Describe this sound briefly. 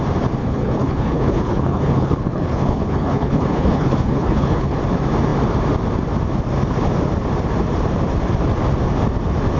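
Outboard motor on a Nitro Z7 bass boat picking up speed.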